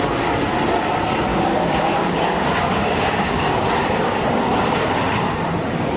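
A Boeing 737-900ER's CFM56-7B jet engines heard from the ground as the airliner passes low on final approach with gear down: steady, loud jet noise.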